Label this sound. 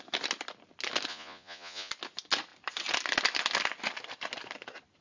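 plastic bag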